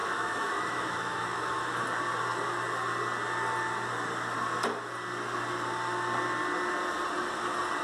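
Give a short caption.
Robot vacuum cleaner running on a tile floor: a steady whir from its suction fan and brush motors, with a few brief clicks.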